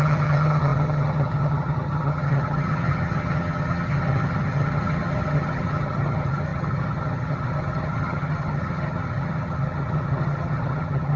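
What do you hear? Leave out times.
Ferrari California's V8 exhaust at a steady low-rev cruise, over road rumble from a rough surface.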